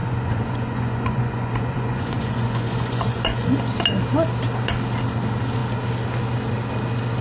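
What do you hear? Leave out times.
Freshly baked quiche sizzling faintly as a knife cuts a slice.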